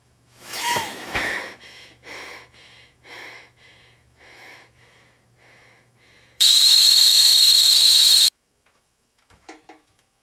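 A woman gasps awake, then pants in short breaths, about two a second, growing fainter. Then comes a loud, steady hiss for about two seconds that starts and stops abruptly.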